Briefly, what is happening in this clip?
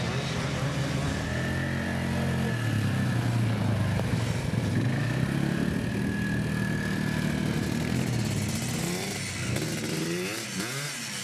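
Quad bike (ATV) engines running and revving, the pitch climbing and dropping again and again as the riders accelerate and ease off.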